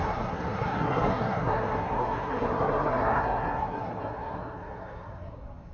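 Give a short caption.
Street traffic: cars driving past, their tyre and engine noise swelling and ebbing as they go by.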